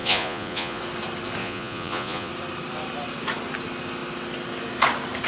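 Excavator's diesel engine running steadily at idle while it holds a load on its chains, with a few sharp metallic knocks spread through, and the engine note drops away just before the end.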